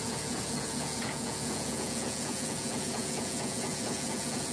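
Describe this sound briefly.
Wire-fed cold heading machine for screw blanks running steadily: a rapid, even mechanical clatter of its cutting and heading strokes over a constant hum and hiss.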